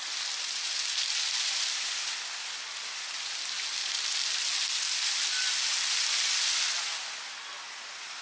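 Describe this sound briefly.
Park fountain's water jets splashing with a steady hiss.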